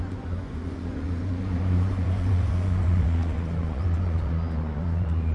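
A steady low mechanical hum, like an engine running, that swells slightly in the middle, with a few faint bird chirps in the second half.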